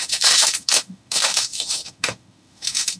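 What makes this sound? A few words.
foil wrapper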